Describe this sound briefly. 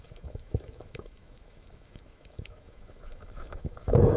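Muffled underwater sound picked up by a camera in a waterproof housing during a freedive.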